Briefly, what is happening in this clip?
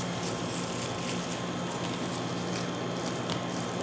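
Thin plastic bag filled with lemon juice crinkling as it is handled and knotted shut.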